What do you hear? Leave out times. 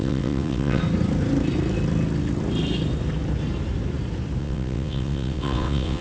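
Busy street traffic: a steady rumble of motorbike and car engines running and passing.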